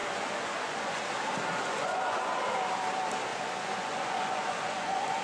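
Steady hiss of a covered football pitch, with players' voices calling out faintly in the distance.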